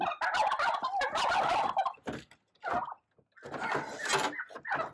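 A flock of turkeys gobbling and calling noisily, with a few sharp wooden knocks as folding crate panels are handled.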